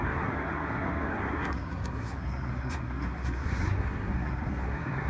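Outdoor background noise: a steady low rumble, with a hiss that drops away suddenly just under two seconds in, followed by a few faint clicks.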